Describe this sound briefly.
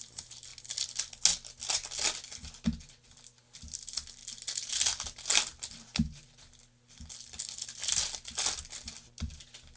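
Panini Phoenix football card packs being torn open by hand, their foil wrappers crinkling and crackling irregularly, with a few sharper knocks as packs and cards are handled on the table.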